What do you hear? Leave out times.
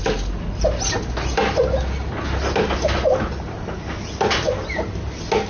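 DSG gearbox oil being pumped from a bottle up a hose into the gearbox fill port.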